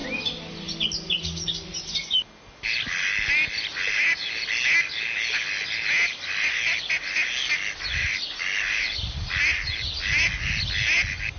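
Domestic ducks quacking, a long run of short harsh calls about two a second, starting suddenly about two and a half seconds in. Before that, small birds chirp for a couple of seconds.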